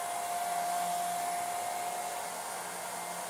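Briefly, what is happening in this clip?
Handheld hair dryer running steadily: a continuous blowing hiss with a steady motor whine, its level wavering slightly as the dryer is moved about.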